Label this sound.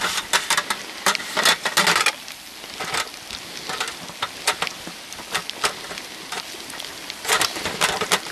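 camp gear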